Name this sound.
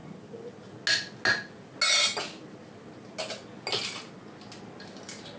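cutlery on glass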